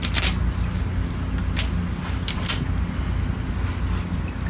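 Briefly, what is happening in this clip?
Two cats leaping and pouncing at a feather cat-teaser wand on a hard floor: four short, sharp clicks and scrapes from paws, claws and the toy, over a low steady room hum.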